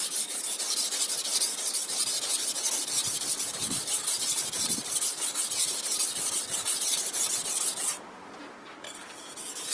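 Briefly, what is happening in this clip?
Tosa-style kitchen knife blade being rubbed back and forth on a wet whetstone: a rapid, steady scraping hiss of many quick strokes.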